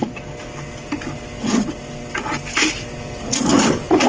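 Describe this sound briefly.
Hollow plastic containers knocking and scraping against each other and a plastic tub, with irregular clicks and rustles of handled potting soil.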